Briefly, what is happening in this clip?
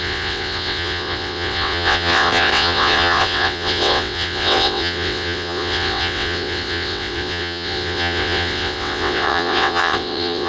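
Mountain bike rolling down a gravel track, recorded by a camera riding on the bike: a steady rolling noise from the tyres on the gravel, with repeated sharp knocks and rattles as the bike hits bumps.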